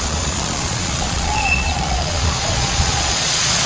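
Garden hose spray nozzle watering a lawn: a steady hiss of water spray, with a few faint bird chirps about a second in.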